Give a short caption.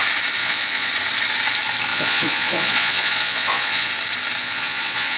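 Spices and curry leaves sizzling steadily in hot ghee in a pan, a tempering of cumin, crushed black pepper, ginger, curry leaves and green chillies.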